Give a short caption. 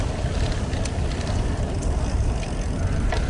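Bicycle riding along a paved path: a steady low rumble of wind on the moving microphone and tyres rolling over the pavement.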